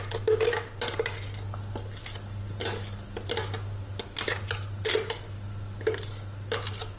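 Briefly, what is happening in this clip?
A spoon scraping and knocking against a blender jug and a stainless steel saucepan as thick blended chili paste is scraped out into the pot, with many quick clicks and taps.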